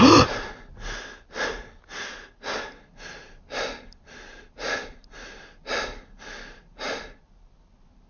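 A young man gives one loud, voiced gasp, then breathes hard in and out about twice a second, the breaths growing fainter until they stop about six and a half seconds in.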